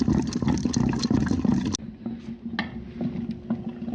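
Wooden ghotna mashing thick, wet sarson da saag in a pot, with squelching strokes about three a second. The strokes cut off abruptly about two seconds in, leaving a few faint ticks and a low steady hum.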